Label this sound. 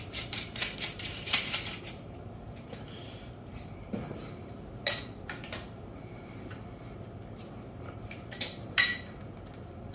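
metal tools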